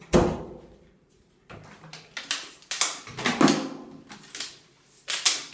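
A plastic water bottle being flipped and landing again and again on a marble countertop: a string of sharp knocks and clatters, the loudest about a third of a second in.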